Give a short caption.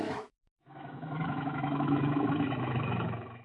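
A bear roaring and growling in separate calls.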